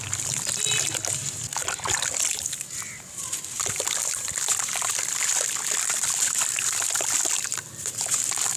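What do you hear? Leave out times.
Hands sloshing, stirring and squeezing crumbled sand-cement block in a plastic tub of water, with wet sand crumbling and splashing back in. The sound swells and fades in repeated waves, full of small wet crackles.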